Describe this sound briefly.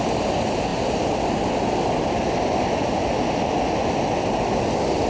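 River water rushing steadily through shallow rapids, with whitewater churning close to the microphone.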